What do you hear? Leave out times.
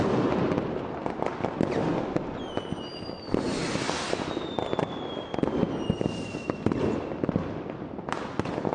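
Fireworks: a dense run of sharp bangs and crackling.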